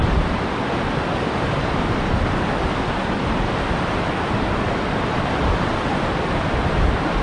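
Steady rushing of a river flowing over a rocky bed, with wind buffeting the microphone.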